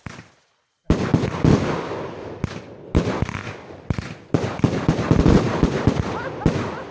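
A ground firework throwing up a column of sparks with a loud, dense crackling full of sharp pops. A couple of short bangs come first, and the crackling starts about a second in and keeps going.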